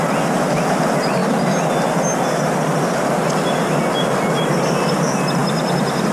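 Steady rush of wind and river water, with faint bird chirps high above it.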